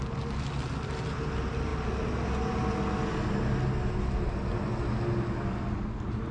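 A motor vehicle's engine running as it passes along the road, swelling to its loudest about three and a half to four and a half seconds in and then easing off.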